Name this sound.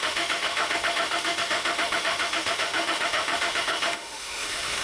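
engine starter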